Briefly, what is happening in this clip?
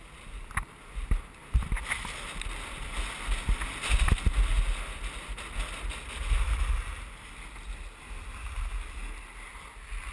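Skis hissing and scraping over packed snow at downhill speed, with wind buffeting the microphone in uneven low gusts. The scraping swells and fades as the skier turns.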